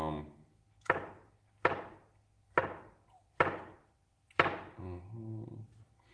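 Kitchen knife slicing button mushrooms on a plastic cutting board: five sharp chops, a little under a second apart.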